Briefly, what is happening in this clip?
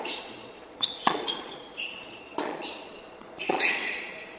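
Tennis rally.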